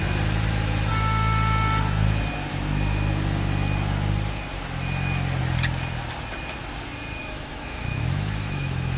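Alexander Dennis Enviro200 single-deck bus pulling away, its diesel engine note dropping and picking up again as the gearbox changes up, with a rising rev near the end. A faint short beep repeats about twice a second through most of it.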